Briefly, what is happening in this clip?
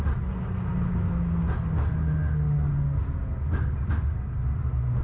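KTM-19 (71-619KT) tram running, heard from inside the car: a steady low hum of motors and wheels on the rails, with a few sharp clicks and a faint whine that falls in pitch as the tram slows.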